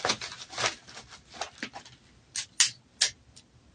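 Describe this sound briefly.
Bubble wrap crinkling and rustling as it is handled and wrapped around a small box by hand. It comes in irregular spells.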